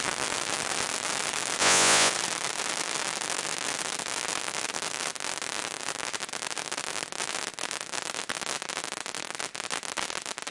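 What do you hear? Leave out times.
Ground firework fountain spraying sparks with dense, continuous crackling. The crackle holds strong for the first part.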